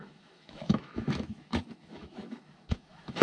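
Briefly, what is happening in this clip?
Packaging being handled: plastic-wrapped gasket sets and a cardboard box rustling and tapping against a wooden workbench in irregular clicks and knocks.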